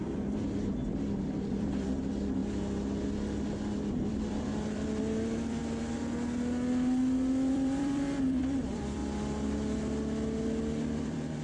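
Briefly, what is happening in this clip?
Puma GTB race car's front-mounted Chevrolet straight-six running hard, heard from inside the cockpit.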